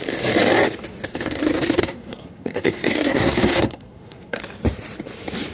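Clear packing tape being peeled and torn off a cardboard shipping box in several rasping pulls, with a short thump near the end.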